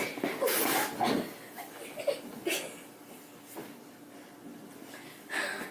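Two boys play-wrestling: a loud yell and scuffle about a second in, then quieter rustling and breathing, with another short burst near the end.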